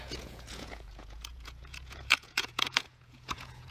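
Dry, rotten stump wood being broken and torn apart by hand: a quick run of sharp cracks and snaps, the loudest a little past halfway.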